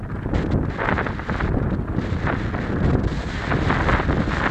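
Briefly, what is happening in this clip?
Wind buffeting an action camera's microphone at riding speed on a mountain bike descent, mixed with rattling and knocks from the bike over rocky singletrack.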